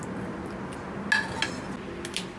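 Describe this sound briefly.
Dishes and utensils clinking on a table: scattered light taps and clicks.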